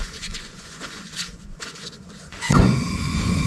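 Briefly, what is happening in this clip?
Handheld gas torch flame running with a steady low roar, shrinking heat-shrink tubing over a soldered wire splice.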